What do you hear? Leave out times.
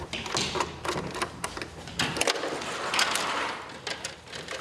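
Electrical cables being handled and pulled through a breaker panel by hand: a string of small clicks and taps.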